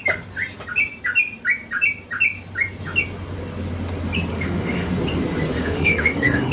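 A small bird chirping in quick short notes, about four a second, then more sparsely after about three seconds. A low rumble grows underneath from about halfway.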